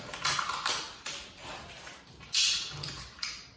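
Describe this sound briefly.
Protective plastic film being picked at and peeled off a stainless steel worktop, giving short crackling, scraping rips.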